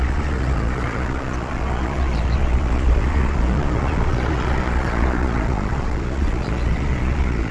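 Steady outdoor background noise: a constant low rumble under an even hiss, with no distinct event standing out.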